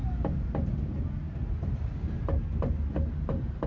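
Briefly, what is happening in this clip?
Meat cleaver chopping roast meat on a chopping block.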